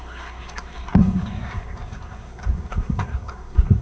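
A few dull thumps and knocks. A sharp one about a second in is the loudest, with quieter knocks near the end.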